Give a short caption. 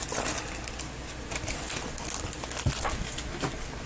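Foil trading-card pack wrappers crinkling and tearing as Panini Certified Football packs are ripped open by hand, in irregular short bursts of crackle.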